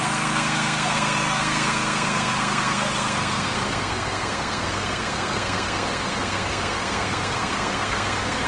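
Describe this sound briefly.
Diesel engines of parked fire trucks idling with a steady low hum.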